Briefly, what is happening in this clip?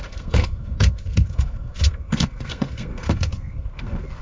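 Irregular sharp clicks and knocks from handling gear and fish at the bow of a fishing boat, over a steady low rumble.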